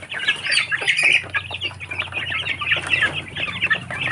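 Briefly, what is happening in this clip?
A flock of young Barred Plymouth Rock chickens peeping and clucking continuously, many birds calling at once while they feed.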